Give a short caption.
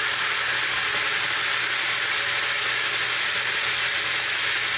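Ginger and garlic paste frying in a deep layer of hot oil in an aluminium pot, sizzling steadily.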